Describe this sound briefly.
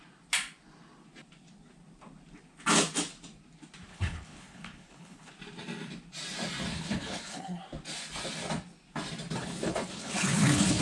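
Black single-wall steel stove pipe and fittings being handled and fitted by hand.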